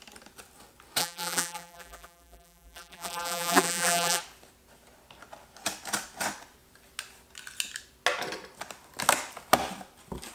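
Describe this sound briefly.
A cardboard shipping box being opened by hand: a utility knife slitting the packing tape, cardboard flaps folded back and a boxed jigsaw puzzle slid out, with many short knocks, taps and scrapes of cardboard.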